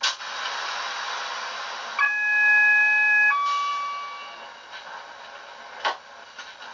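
Coastal DCC Class 47/4 sound file playing through a Vitrains Class 47 model's small megabass speakers. A click and a hiss come first, then the Class 47's two-tone horn sounds a steady high note followed by a lower note that fades away, and a single click comes near the end.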